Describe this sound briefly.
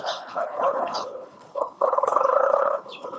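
Several birds calling.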